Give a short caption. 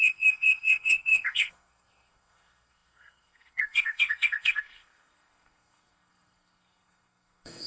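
Animal calls.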